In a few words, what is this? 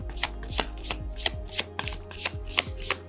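playing cards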